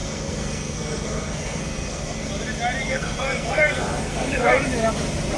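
L&T-Komatsu hydraulic excavator's diesel engine running steadily at idle, a low, even hum. From about halfway, a crowd's voices are heard faintly over it.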